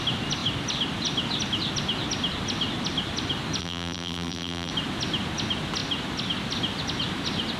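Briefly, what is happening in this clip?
Outdoor ambience.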